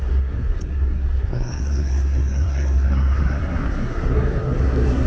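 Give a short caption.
Steady low rumble of road traffic.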